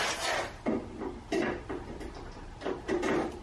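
Hand-handling noise at a mower's frame: several irregular short clunks and scrapes of parts being moved and fitted by hand.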